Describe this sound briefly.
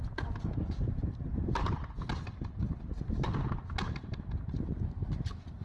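Frontenis rally.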